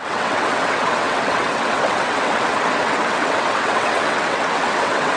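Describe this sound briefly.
A rocky mountain stream pouring over small cascades.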